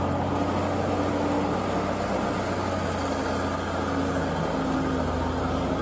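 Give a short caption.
Heavy diesel truck engines running steadily as trucks climb and round a steep hairpin.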